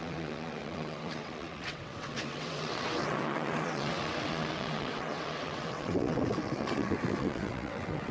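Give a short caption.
Lasko Weather Shield box fan running on its high setting.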